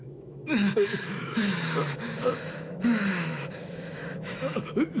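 Voice acting of a man gasping, panting hard and letting out strained groans, the pained breathing of a battered fighter.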